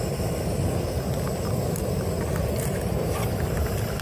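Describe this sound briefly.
Clicks as a portable gas camp stove is lit with a lighter.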